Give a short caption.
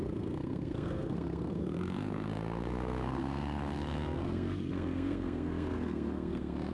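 Dirt bike engines running at low trail speed, the note rising and falling with the throttle.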